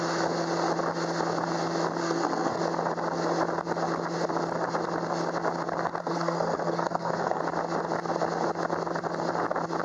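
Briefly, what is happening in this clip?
Motorboat engine running at a steady towing speed, an even drone over the rushing water of its wake.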